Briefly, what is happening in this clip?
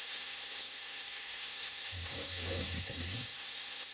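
Onions, shallots and tomato sizzling in hot oil in a steel pan.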